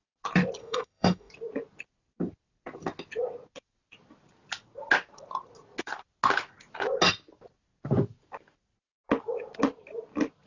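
Biting and chewing chunks of edible chalk: irregular sharp crunches, a few seconds apart or in quick pairs, with softer chewing between.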